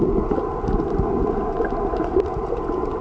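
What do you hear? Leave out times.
Muffled underwater rushing and rumbling picked up by a camera held under the sea.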